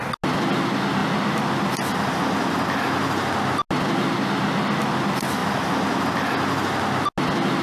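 Two crisp strikes of a golf club hitting a ball, about three and a half seconds apart, over a steady outdoor background hum. The sound cuts out for an instant twice between the strikes.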